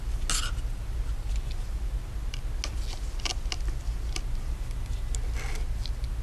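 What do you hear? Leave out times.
Small metallic clicks and ticks from a precision Phillips screwdriver backing out the tiny screws of an iPhone 6s Plus's internal bracket, scattered and irregular.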